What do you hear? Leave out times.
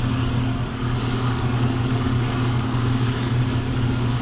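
A steady low machine hum runs throughout, with a few light clicks and taps of metal parts: a block and a clamp being set against an angle plate on the surface plate.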